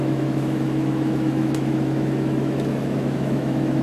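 Trailer refrigeration (reefer) unit running with a steady, loud droning hum, heard from inside the empty trailer box.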